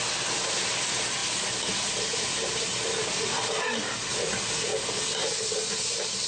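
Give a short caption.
Flour-and-oil roux with stock sizzling in a hot non-stick pan, while a spatula stirs and scrapes through the thickening paste in repeated strokes.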